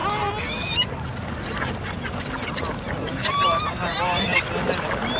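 A flock of gulls calling, many short, overlapping squawks in quick bursts, loudest about four and a half seconds in.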